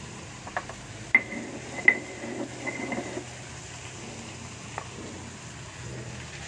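Kitchen utensils and dishes being handled: a few sharp clinks and knocks with a brief ring, closely spaced between about a half and two seconds in, a little clatter after them, and one more click past the middle, over a low steady hum.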